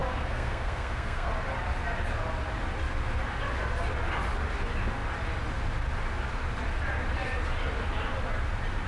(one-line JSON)
{"title": "Ave., Seattle, WA, USA - Doc Maynard's Pub (Underground Tour Intro)", "date": "2014-11-12 11:05:00", "description": "Inside a restored 1890s saloon, a group of about 25 people listen to the introduction to \"Bill Speidel's Underground Tour.\" Patti A. is the tour guide. Stereo mic (Audio-Technica, AT-822), recorded via Sony MD (MZ-NF810).", "latitude": "47.60", "longitude": "-122.33", "altitude": "30", "timezone": "America/Los_Angeles"}